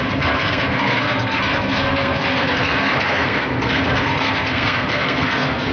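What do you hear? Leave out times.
Almond roasting machine running: a steady, dense clatter of almonds rattling along its metal wire-mesh conveyor belt, over a steady mechanical hum.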